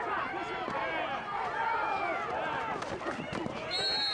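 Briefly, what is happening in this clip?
Spectators and players shouting and cheering, many voices overlapping.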